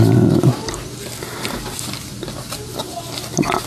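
A man's laugh trailing off in the first half-second or so. After it come faint clicks and rustles of trading cards being handled and flipped through, with a few sharper clicks near the end.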